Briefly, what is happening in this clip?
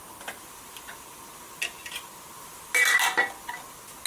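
Glass quart canning jars and their metal lids and screw bands clinking as they are handled. A few faint ticks come first.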